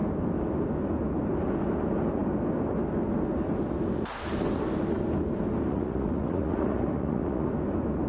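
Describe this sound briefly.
Low, steady rumble of an erupting volcano.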